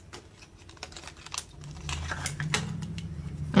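Scattered faint clicks and taps of long acrylic nails on a plastic lipstick case as it is handled and its cap pulled off.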